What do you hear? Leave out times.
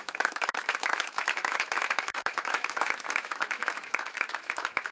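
A crowd applauding.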